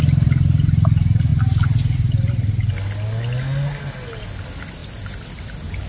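Water buffalo giving a long, low, rough bellow that fades after about three seconds, followed by a shorter, quieter call that rises in pitch.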